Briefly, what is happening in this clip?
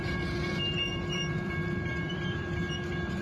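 LSRC diesel locomotive running beside the grade crossing.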